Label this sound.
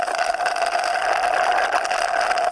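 slurping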